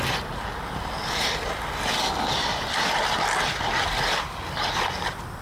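Inline skate wheels rolling on street pavement, a hiss that swells and fades with each stride, with a sharp click about three seconds in.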